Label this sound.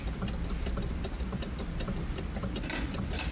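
ticking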